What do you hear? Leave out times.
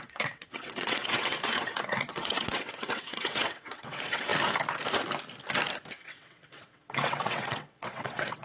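Plastic toy kitchen pieces being handled and sorted: plastic clattering, rattling and squeaking against other plastic in bursts, with short pauses.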